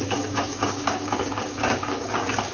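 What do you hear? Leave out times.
Electric meat grinder running with a steady motor hum and a rattling of the auger and cutting plate as it grinds an ice cream bar.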